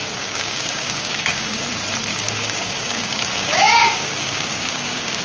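Rice simmering in mutton stock in a wide pan, the liquid bubbling and sizzling steadily as it boils down. A single click about a second in, and a brief high squeak that rises and falls about three and a half seconds in.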